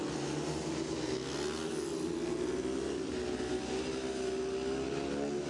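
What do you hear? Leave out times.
Speedway motorcycles' 500cc single-cylinder methanol engines racing, loud and continuous. The engine pitch sags and climbs again several times as the riders go into and out of the turns.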